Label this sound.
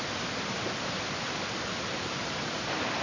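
stream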